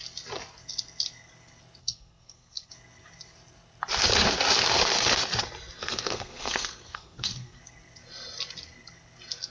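Clear plastic zip-top bag crinkling and rustling as a spoon scoops crushed-cookie crumbs out of it, with light clicks of the spoon. The rustling is loudest about three and a half seconds in, followed by a few shorter bursts.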